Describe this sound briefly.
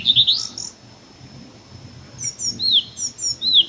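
Nightingale singing: separate phrases of sharp repeated notes and quick whistled sweeps, with short pauses between them.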